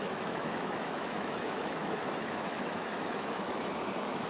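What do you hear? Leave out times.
Mountain stream water rushing steadily over rocks.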